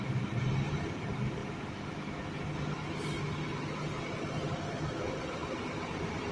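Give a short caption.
Steady city street noise: a constant vehicle engine hum with passing traffic.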